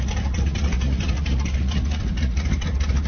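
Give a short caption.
Rat rod pickup's engine running at a steady idle, with a rapid, even pulsing from its exhaust.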